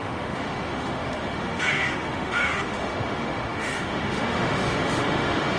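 A crow cawing: two harsh caws about two seconds in and a shorter third call at about four seconds, over the steady rush of the Rhine Falls.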